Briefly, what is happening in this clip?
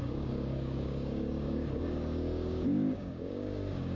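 KTM 450 EXC's single-cylinder four-stroke engine running steadily under way on the road.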